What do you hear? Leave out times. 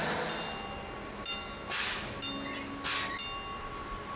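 Track-tamping machine running steadily, its machinery giving a constant hum with a thin high whine.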